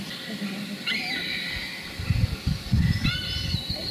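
A wild bird calls twice, high and with several overtones, about a second in and again near the end. Low, uneven rumbles on the microphone, like wind gusts, are the loudest sound in the second half.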